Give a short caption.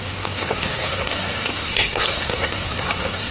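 Red squirrel gnawing and cracking a nut.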